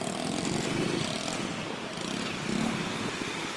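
Street traffic of motorcycles and cars running close by in a queue, a steady rumble that swells about half a second in as a vehicle passes.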